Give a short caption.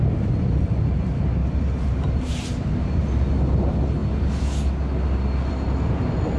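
Union Pacific SD59MX diesel locomotives rumbling slowly past with a heavy low drone, wheel noise and a few sharp clanks from the wheels on the rail.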